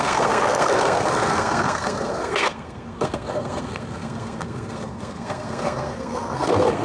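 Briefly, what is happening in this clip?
Skateboard wheels rolling on concrete, with sharp clacks of the board being popped and landed.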